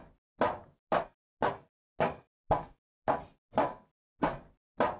Sound effects > Objects / House appliances
Footsteps On Metal
Variations of footsteps over a metal structure. Intended to be used in a game so each instance is already edited as a single step. Gear: Zoom H4n Sennheiser MKH 50